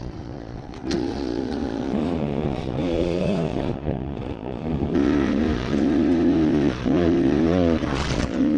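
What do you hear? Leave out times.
Enduro dirt bike engine heard up close from the rider's own bike as it is ridden over a rough woodland trail, the revs rising and falling over and over with the throttle. A few sharp knocks from the trail break in along the way.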